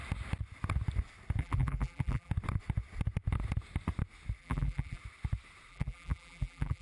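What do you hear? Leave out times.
Windsurf board planing fast over chop: water rushing and spraying along the hull with many quick, irregular thumps, under heavy wind buffeting on the microphone.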